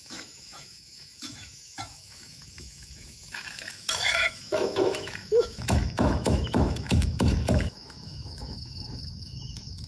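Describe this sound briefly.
A cleaver mincing meat on a thick round wooden chopping board.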